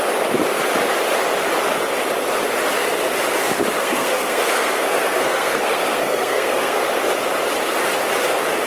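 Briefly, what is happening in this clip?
Strong wind buffeting the microphone over a rough, choppy sea: a steady rushing noise, broken by a few brief knocks.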